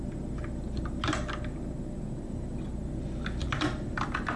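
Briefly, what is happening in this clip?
Typing on a computer keyboard in short clusters of keystrokes with pauses between them, as code is edited and a terminal command is typed.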